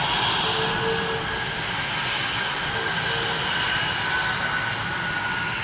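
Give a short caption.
Twin Pratt & Whitney F119 turbofan engines of an F-22 Raptor running at low taxi power.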